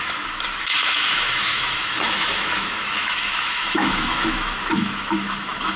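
Ice hockey play: skates scraping the ice under a steady hiss, with four sharp clacks of sticks and puck, about a second apart.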